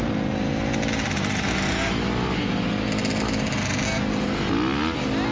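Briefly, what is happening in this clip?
Motorbike engines running.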